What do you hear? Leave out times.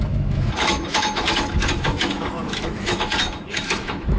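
Ratchet strap being cranked tight.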